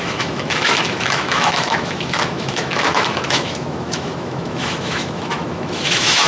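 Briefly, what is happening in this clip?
Adhesive tape being handled: a paper release liner is peeled off and the tape is pressed and rubbed down onto foam.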